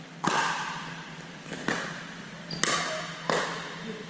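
Pickleball rally: a hard plastic ball hit by paddles and bouncing on the court floor, making six sharp pops spaced from about half a second to a second and a half apart. Each pop rings on in the echo of a large hall.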